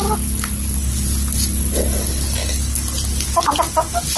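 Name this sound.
chicken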